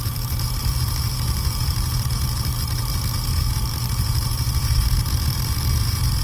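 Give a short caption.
A damaged hard disk drive with its cover off runs steadily: a rough, heavy low hum from the spinning platter and motor, with a faint steady whine above it. There are no separate clicks.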